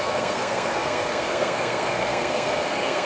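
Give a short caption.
Handheld hair dryer blowing steadily, drying freshly brushed PVA paint on a wooden board: an even rush of air with a faint motor whine.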